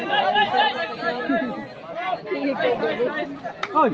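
Crowd of spectators chattering, many voices talking over one another, with one sharp click just before the end.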